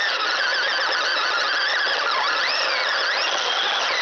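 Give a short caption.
Small electric motor and gear drivetrain of a LaTrax Teton 4x4 RC truck whining loudly as it drives, the pitch rising and falling with the throttle, heard up close from a camera mounted on the truck.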